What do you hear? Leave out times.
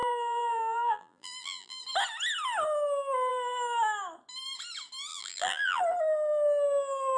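Small white dog howling with a rubber toy dumbbell held in its mouth. There are three long howls, each sliding down in pitch, with short yips between them.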